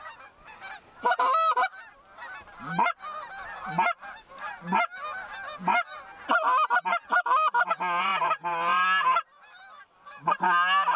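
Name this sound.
goose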